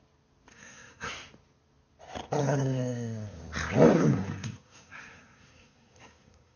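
A pet dog vocalizing for attention: a few short breathy sounds, then a long wavering call of about two seconds that rises in pitch near its end.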